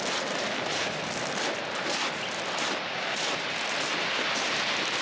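Footsteps crunching on shingle, about one and a half steps a second, over a steady rushing noise that grows louder near the end.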